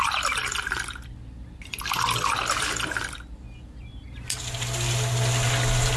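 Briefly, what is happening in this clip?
Water poured from a small bucket into a can of sand, in two short splashes.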